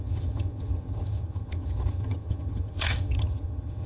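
A 4K UHD disc snapping off the plastic hub of a mediabook: one sharp click about three seconds in, with faint handling ticks of the packaging over a steady low hum.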